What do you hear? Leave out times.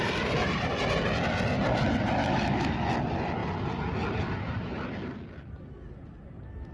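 Blue Angels F/A-18 fighter jets flying past overhead, their jet engines loud.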